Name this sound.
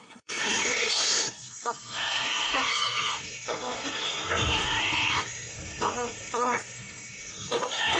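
goat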